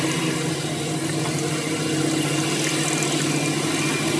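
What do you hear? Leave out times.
Wheel loaders' diesel engines running steadily, a Hitachi ZW310 among them.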